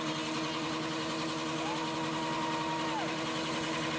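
Chevrolet S-10 pickup's engine held at steady high revs during a burnout, its rear tyre spinning on the pavement. A thin higher squeal comes in about two seconds in and drops away a second and a half later.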